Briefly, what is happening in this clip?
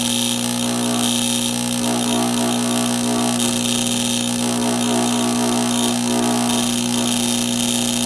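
AC TIG welding arc on 16-gauge aluminum, powered by a 40-year-old Lincoln AC 180 buzz box at 55 amps with an Arc Pig high-frequency stabilizer.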